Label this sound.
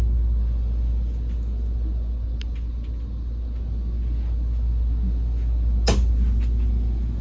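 machinery hum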